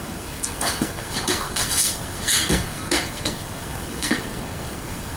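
An Australian shepherd's paws and claws tapping and knocking on a stainless steel bowl as it steps around it: a run of light, quick clicks, then a couple more about three and a half seconds in.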